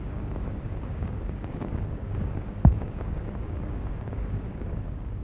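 Steady hiss and low hum of an old film soundtrack, with one sharp click just under two and a half seconds in.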